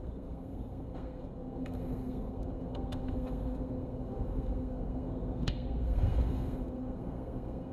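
Steady low hum of workshop machinery, with a few faint clicks as the robot's motor mounting bolts are worked with a socket wrench.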